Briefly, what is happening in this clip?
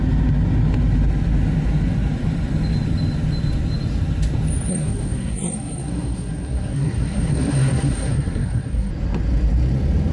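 Car driving in slow city traffic, heard from inside the cabin: a steady low rumble of engine and tyres on a wet road.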